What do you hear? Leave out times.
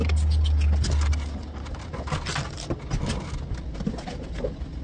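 Handheld camera handling noise: scattered clicks and knocks.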